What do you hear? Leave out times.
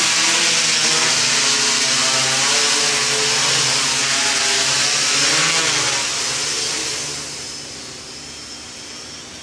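Quadcopter with four KDA 20-28M brushless motors and 10-inch Gaui props buzzing while it hovers, the pitch wavering as the throttle corrects.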